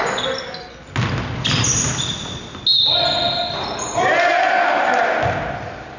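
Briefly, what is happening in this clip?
Indoor basketball game in a gymnasium.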